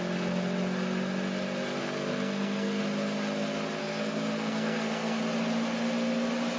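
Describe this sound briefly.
Tuned Subaru Impreza WRX STI's turbocharged flat-four engine and exhaust on a rolling-road dyno, pulling in gear.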